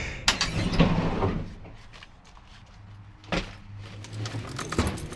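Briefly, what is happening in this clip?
Keys jangling and a few knocks.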